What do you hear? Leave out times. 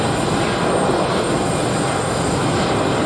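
Jet engines of a Boeing 777 at takeoff power.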